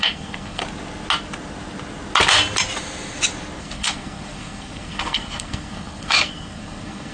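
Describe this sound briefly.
Irregular sharp metallic clicks and clinks as a BSR UA15SS record changer is taken apart by hand: a small tool working retaining clips off and the cam gear wheel being lifted off the centre spindle.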